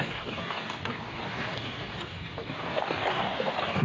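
Small wooden canal boat being poled through dense water hyacinth: leaves rustling and crackling against the hull, with a low bump near the end.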